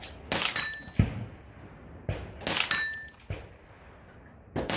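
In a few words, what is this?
rifle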